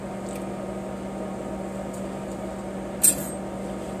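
Steady electrical hum from the compressor rig, with one short sharp click about three seconds in as a valve on the rig's tubing is turned to reverse the flow between the metal hydride heat exchangers.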